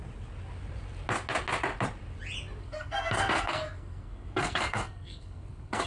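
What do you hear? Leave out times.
Steel hammer driving a wood chisel into a block of wood, in short runs of quick blows with pauses between, as the chisel chops out a saw handle.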